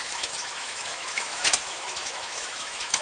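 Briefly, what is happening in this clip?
Water sound.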